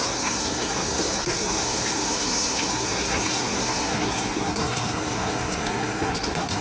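A wire spider strainer clicking a few times against a stainless steel mixing bowl while a crunchwrap is turned and pressed in liquid French toast batter, with faint liquid sloshing, over a steady low hiss.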